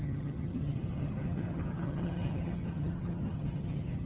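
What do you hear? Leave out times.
Double-stack intermodal freight train's well cars rolling past: a steady rumble of steel wheels on rail.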